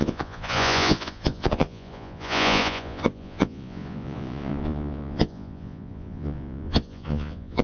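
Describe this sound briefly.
Fireworks going off.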